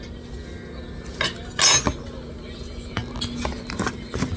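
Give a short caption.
Metal utensil clinking and knocking against a stainless steel stockpot.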